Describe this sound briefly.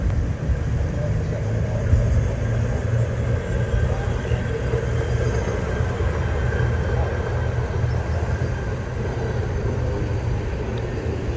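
Hi-rail pickup truck running along the railroad track, a steady low rumble of engine and wheels.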